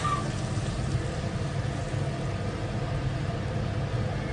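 Steady low hum of a running motor or fan, with a brief knock at the very start.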